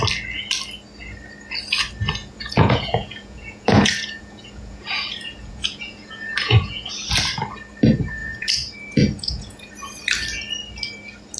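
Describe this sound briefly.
Close-up eating sounds of a person eating rice and pork by hand: wet chewing and lip smacks, heard as a long run of irregular sharp clicks and smacks, over a faint steady hum.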